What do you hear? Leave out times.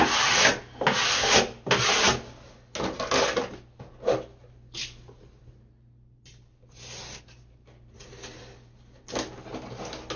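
Wallpaper being hung and smoothed onto a pasted wall.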